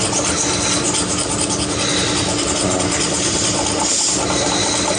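A scratch-off lottery ticket being scratched, the coating scraped off in rapid back-and-forth strokes, with a brighter, harsher scrape about four seconds in.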